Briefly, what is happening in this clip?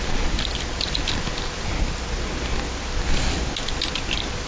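Computer keyboard typing: keystrokes in short, irregular bursts with pauses between them as a command is entered.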